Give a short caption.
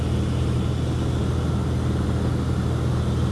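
Light single-engine propeller aircraft in flight, heard from inside the cabin: the piston engine and propeller make a steady, unchanging low drone.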